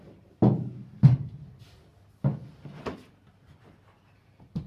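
Dull knocks and bumps against the bare sheet-metal car body as the firewall insulation pad is handled into the footwell, each ringing briefly in the empty shell. About five in all, the loudest two in the first second and a half.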